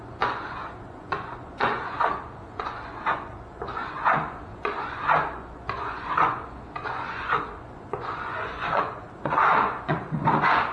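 Drywall knife scraping over wet joint compound on a drywall patch in quick short strokes, up to about two a second, smoothing the mud; the strokes are loudest near the end.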